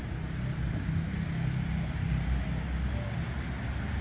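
Motor vehicle engine running steadily on the street, a low continuous hum.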